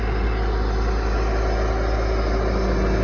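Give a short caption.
2014 Bobcat T770 compact track loader's diesel engine running steadily.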